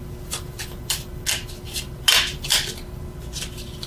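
Tarot cards being handled: a series of short snaps and taps as cards are picked up and the deck is gathered, the two loudest just past halfway.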